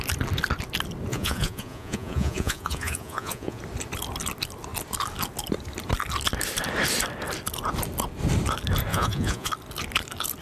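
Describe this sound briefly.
Close-miked gum chewing and mouth sounds: a continuous, irregular run of wet clicks and smacks right at the microphone.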